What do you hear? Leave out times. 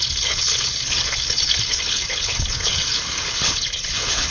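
Steady sizzle and hiss of food frying in a pan on a portable gas burner.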